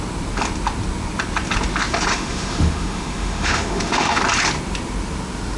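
A crow pecking and tugging at a plastic-wrapped sausage packet on a stone ledge: scattered sharp taps and crinkles, with a denser burst of crinkling about three and a half to four and a half seconds in.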